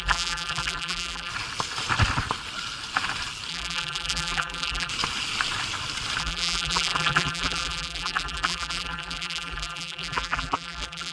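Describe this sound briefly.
Mountain bike tyres rolling fast over dry fallen leaves on a dirt trail: a steady rustling hiss, with frequent knocks and rattles from the bike over bumps and roots.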